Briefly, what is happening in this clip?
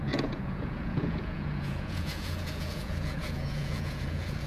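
A steady low mechanical hum, like a vehicle engine idling.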